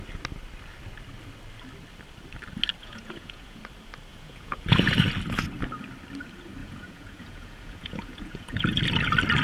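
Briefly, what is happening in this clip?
Scuba diver breathing through a regulator underwater.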